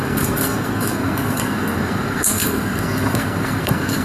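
Close-up mouth sounds of a person chewing and smacking their lips while eating with their fingers, with a few sharp clicks, the sharpest about halfway through. A steady low hum runs underneath.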